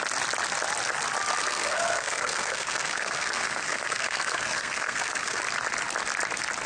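Large audience applauding, with a few cheers over the clapping; the applause swells right at the start and then holds steady.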